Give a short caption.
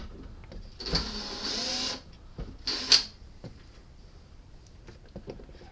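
Soldering work on a fence charger's circuit board: two short hissing bursts.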